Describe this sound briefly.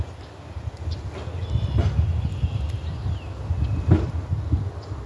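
Footsteps and a few sharp knocks over a low, uneven rumble, with faint chirps in the background.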